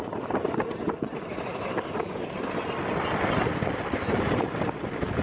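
Inside a moving car: steady road and wind noise with crackling wind buffeting on the microphone, growing a little louder about halfway through.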